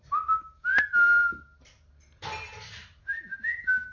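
A person whistling in short, pure notes that slide upward, with a sharp click about a second in. A brief rustle comes between the whistles, and two more rising notes follow near the end.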